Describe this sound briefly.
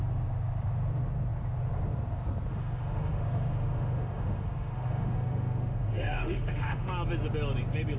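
A semi-truck's diesel engine and road noise heard from inside the cab while driving: a steady low drone whose pitch shifts only slightly.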